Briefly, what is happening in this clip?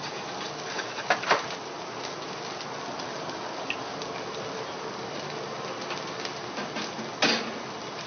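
Liverwurst slices frying in a pan, a faint steady crackle. A few sharp knocks and clicks break in.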